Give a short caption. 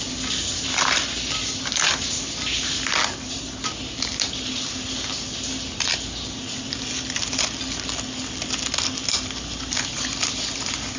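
Kitchen handling sounds: crinkling and squishing of a foil pouch and crisp snips as kitchen scissors cut through fried chicken, many small sharp crackles in a row.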